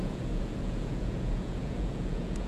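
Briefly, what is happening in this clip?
Automatic car wash heard from inside the car: a heavy low rumbling churn of brushes and water working over the body and windshield.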